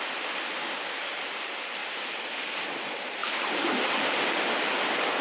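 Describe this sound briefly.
Ocean surf on a beach.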